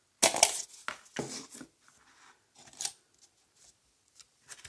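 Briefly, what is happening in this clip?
A plastic food tub and its lid being handled as play dough is packed into it and the lid fitted: irregular scraping, crinkling and sharp plastic clicks.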